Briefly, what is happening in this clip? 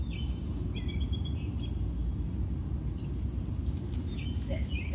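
Outdoor backyard ambience.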